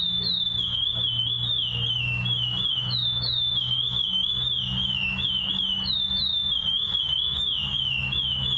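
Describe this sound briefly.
Male curió (lesser seed finch) singing: phrase after phrase of clear, high whistled notes, each note sliding down in pitch, repeated without a break.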